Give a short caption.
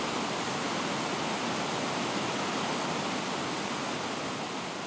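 Water spilling over a low dam and rushing through the rocky river below: a steady rush of white water.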